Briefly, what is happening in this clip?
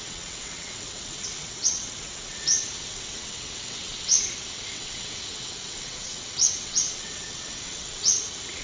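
Rural outdoor ambience: a steady high-pitched insect drone.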